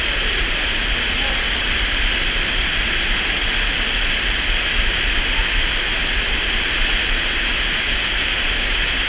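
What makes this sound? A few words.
meltwater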